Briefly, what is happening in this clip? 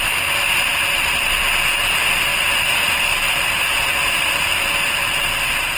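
Steady rush of airflow over a GoPro mounted on the nose of a Vega glider on final approach, with no engine.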